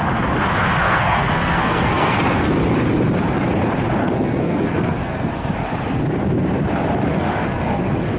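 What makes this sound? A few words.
airplane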